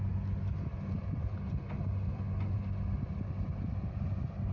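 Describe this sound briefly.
A heavy diesel vehicle's engine idling steadily.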